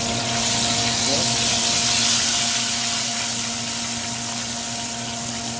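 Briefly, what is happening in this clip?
Breaded chicken deep-frying in a pot of hot oil.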